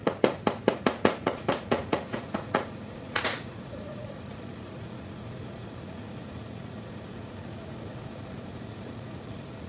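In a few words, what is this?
solenoid valve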